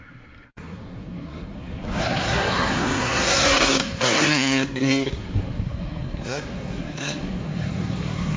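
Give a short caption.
Dirt bike engines revving up and down as riders go round a motocross track.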